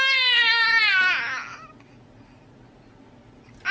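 A baby's long, high-pitched squeal lasting about a second and a half, dropping in pitch as it trails off; a second squeal starts near the end.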